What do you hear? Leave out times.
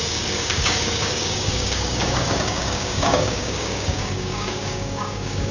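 Strips of red and green bell pepper sizzling in a frying pan, stirred with a silicone spatula; a steady frying hiss with a few faint strokes of the spatula.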